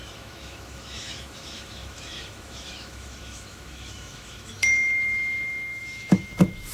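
Smartphone message notification: a single bright ding about five seconds in, its tone ringing on and fading slowly over two seconds. Two short clicks follow near the end.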